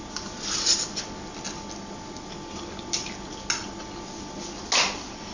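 A short slurp of noodles about a second in, then a metal fork clicking against a ceramic bowl: two light clicks, then one sharp clink near the end, the loudest sound.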